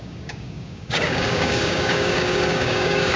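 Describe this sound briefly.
Two clicks.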